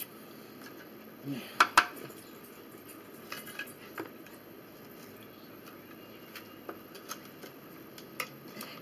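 Ceramic dinner plates and metal cutlery clinking and knocking against a wooden table as a plate is lifted and set back down. Two sharp knocks come about two seconds in, followed by scattered lighter clicks.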